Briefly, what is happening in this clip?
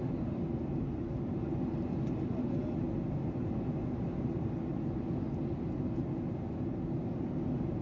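Airliner cabin noise in cruising flight: a steady, even drone of the engines and rushing air, heard from inside the cabin, deep and unchanging.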